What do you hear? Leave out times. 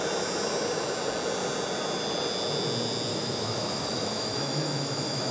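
Small electric motor and gearbox of a radio-controlled model vehicle running with a steady, constant high whine over an even rushing noise.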